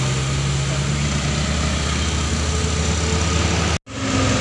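Engines of road traffic (cars, a dump truck and motorcycles) running with a steady low drone. About three and a half seconds in, the sound cuts out abruptly for a moment and comes back as a different steady engine hum.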